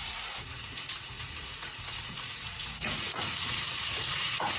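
Chopped red onions sizzling in hot oil in a stainless steel pan, with a steady hiss. A spoon stirring them scrapes and knocks against the pan a few times, sharpest about three seconds in and again near the end.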